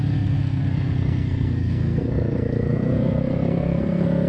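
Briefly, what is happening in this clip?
2020 Kawasaki Ninja 400's parallel-twin engine, heard from on the bike over wind rush, its pitch climbing and falling again and again as the rider accelerates out of corners and rolls off into them.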